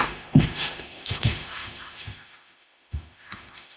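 A few sharp clicks of a computer keyboard in the first second and a half, two of them close together, then only a couple of faint ticks.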